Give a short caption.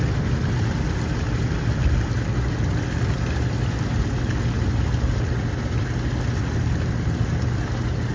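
Water lapping and sloshing over a steady low rumble, with a few faint knocks.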